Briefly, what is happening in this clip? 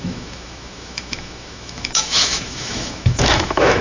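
A steam iron sliding over a folded fabric strip on a worktable, giving faint ticks and taps.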